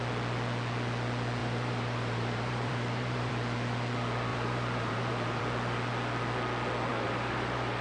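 CB radio on receive with no one talking, its speaker putting out steady static hiss over a low hum, the sound of an open, unmodulated channel. A faint steady whistle joins about halfway through.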